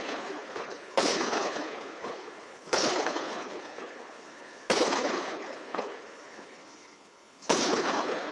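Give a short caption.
Fireworks going off.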